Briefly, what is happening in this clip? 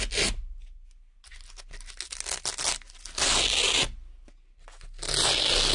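Velcro (hook-and-loop) pieces being peeled apart by hand, one after another.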